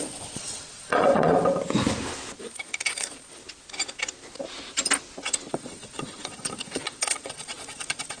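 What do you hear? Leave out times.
Intermittent clicks, scrapes and light knocks of steel machine parts being handled as a lathe cross slide is fitted onto its slideways.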